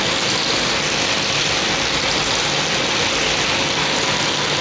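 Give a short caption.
Batter-coated potato strips deep-frying in hot oil, sizzling and crackling steadily during the first of two fries.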